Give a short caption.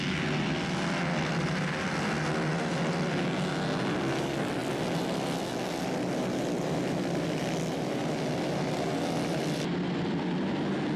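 A pack of 150 cc racing kart engines running together, a dense overlapping buzz whose pitches rise and fall as the karts accelerate and lift for the corners.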